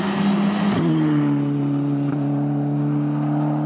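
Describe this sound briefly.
Rally car engines driven hard on a tarmac stage, among them a Renault Clio and a Ford Fiesta. The engine note climbs with the revs and drops abruptly at each of several gear changes.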